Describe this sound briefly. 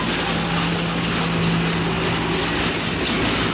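Nickel Plate Road 765, a 2-8-4 Berkshire steam locomotive, rolling past with a steady rumble of running gear and wheels.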